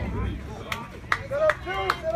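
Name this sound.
baseball bat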